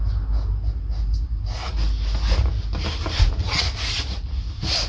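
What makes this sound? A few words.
pencil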